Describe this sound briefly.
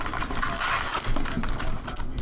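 Trading card pack's foil wrapper crinkling and tearing as it is ripped open by hand.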